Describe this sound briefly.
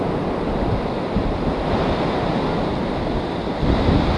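Ocean surf breaking and washing up the beach, a steady rush of water, with wind buffeting the microphone.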